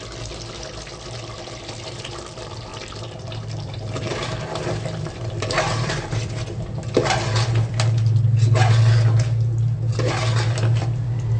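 Thick ground paste poured from a steel bowl onto marinated chicken in an aluminium pot and stirred in with a spoon: wet, sloppy liquid sounds that grow louder, with a few sharp knocks of the spoon against the pot. A steady low hum runs underneath.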